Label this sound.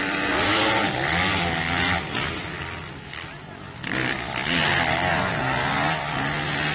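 motorcycle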